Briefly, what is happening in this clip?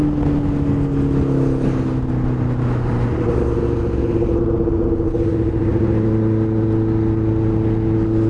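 Honda Hornet 600's inline-four engine running steadily at highway cruising speed, with wind rushing over the microphone.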